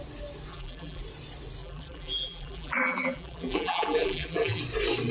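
A steel ladle stirring and scraping around an aluminium pressure cooker, working curd into a thick masala. It gives a run of scrapes and clatters that starts sharply about three seconds in and stops shortly before the end.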